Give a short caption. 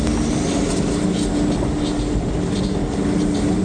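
A 4x4's engine running steadily, heard from inside the cabin while driving slowly on a dirt track, with a steady hum.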